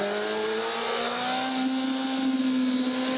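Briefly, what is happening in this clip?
Honda CBR1000RR's inline-four engine heard from on board, accelerating hard through the gears with wind rushing past.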